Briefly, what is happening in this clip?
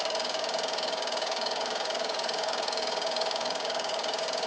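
8mm film projector running: a steady motor whir with a constant hum and hiss.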